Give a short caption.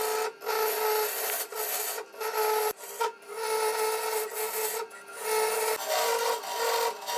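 A turning tool scraping the inside of a spinning segmented maple-and-rosewood vase on a wood lathe. The harsh scraping.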